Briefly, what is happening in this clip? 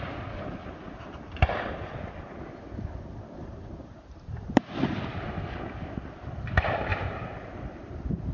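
Fireworks display.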